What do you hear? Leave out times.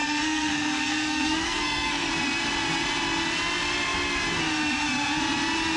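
Motors and propellers of a GEPRC Cinelog 35 FPV cinewhoop drone on 6S, a steady buzzing whine whose pitch wavers up and down as the throttle changes.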